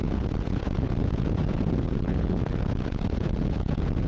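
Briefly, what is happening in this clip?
Strong wind buffeting the microphone: a steady low rumble.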